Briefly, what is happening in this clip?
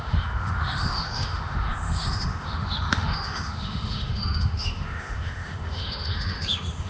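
Small birds chirping and twittering in many short, high notes, over a steady low rumble of outdoor background noise.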